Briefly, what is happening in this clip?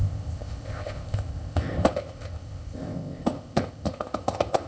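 Hands handling small toy pieces.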